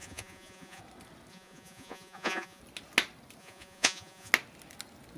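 Wood fire burning in an open brick-and-rebar stove, crackling with a few sharp pops of the firewood, the loudest in the second half, and a duller knock about two and a half seconds in.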